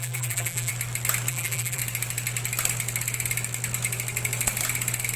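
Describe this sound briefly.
Mountain bike drivetrain running: a 10-speed chain over an 11-46T cassette with an LTWOO A7 rear derailleur.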